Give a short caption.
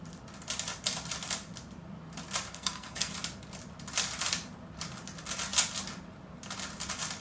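GAN 354 M magnetic 3x3 speedcube being turned very fast in a speedsolve.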